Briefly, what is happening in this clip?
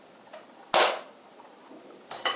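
A kitchen knife tapping sharply on a ceramic bowl: about eight short irregular knocks.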